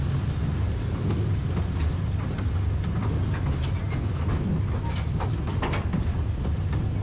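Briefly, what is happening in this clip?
Taipingshan Bong-Bong narrow-gauge mountain train running along the track, heard from inside an open-sided carriage: a loud, steady low rumble with wheel clatter.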